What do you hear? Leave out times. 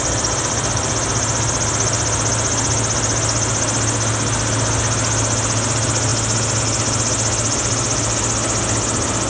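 Steady machinery noise: a constant low hum under a high whine, running without a break.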